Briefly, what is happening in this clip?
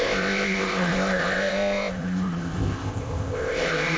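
Spec Racer Ford's four-cylinder race engine at full throttle, its pitch climbing through the revs.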